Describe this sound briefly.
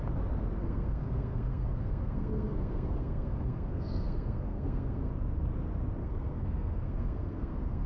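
Steady low rumble of a large mall's ventilation and air handling in an empty concourse.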